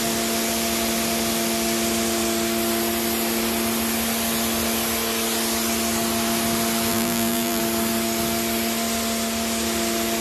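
Pressure washer running steadily, its pump motor humming under the hiss of the water jet from the lance spraying onto tile and concrete paving.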